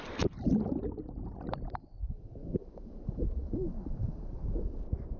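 Rushing water of a small rocky stream, cut off by a sharp knock under half a second in; after it, loud muffled rumbling with scattered thumps and wavering low tones, like wind or handling on the microphone.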